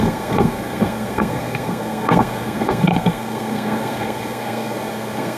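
Handling noises as a wooden beehive inner cover is set down and shifted on a plastic drop cloth and painting tools are picked up: a run of knocks and rustles over the first three seconds or so, the loudest about two and a half seconds in, and one more knock near the end. A steady low hum lies underneath.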